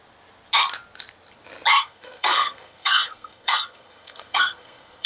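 A person coughing repeatedly: a run of about seven short coughs, roughly one every two-thirds of a second.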